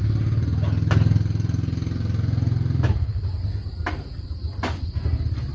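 A small engine running steadily, with four sharp knocks over it.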